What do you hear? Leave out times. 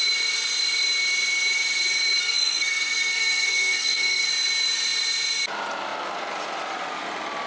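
Su-30SM fighter's twin turbofan engines running on the ground.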